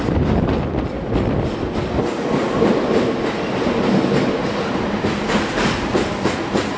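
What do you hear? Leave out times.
Passenger train running on steel rails, its wheels clicking rapidly and evenly over the track. The noise is loud and harsh while the train is inside a tunnel.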